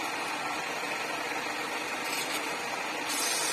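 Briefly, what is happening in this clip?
Wood lathe running steadily with a constant motor whine while a turning tool scrapes the spinning wooden handle.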